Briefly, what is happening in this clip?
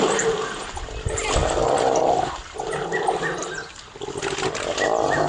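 Spotted hyena and African wild dogs in a fight.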